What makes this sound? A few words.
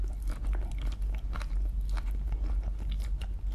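chewing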